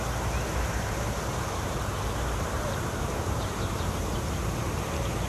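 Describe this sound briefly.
Steady outdoor ambience: a low rumble and an even hiss, with a few faint short chirps.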